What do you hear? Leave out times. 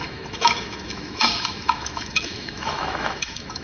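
Metal clinking and knocking from parts being handled.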